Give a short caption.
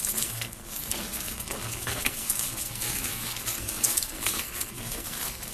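Light rustling and small crackles of artificial pine sprigs and plastic berry picks being handled and fluffed by hand, scattered throughout, over a steady low hum.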